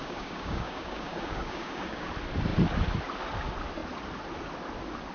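Steady rush of a stream running high with rainwater off the hillside, with wind buffeting the microphone in low gusts about half a second in and again two seconds later.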